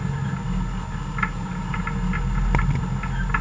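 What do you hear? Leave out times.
MB trac 1000 tractor's six-cylinder diesel engine running steadily under load, heard from inside the cab.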